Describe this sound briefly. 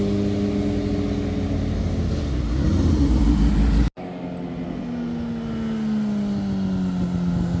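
Motorcycle engines passing through bends: the pitch falls as a bike slows.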